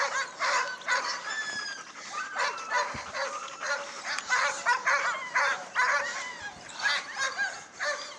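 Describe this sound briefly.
Sled dogs in harness barking and yipping over one another in a continuous chorus of many overlapping short calls.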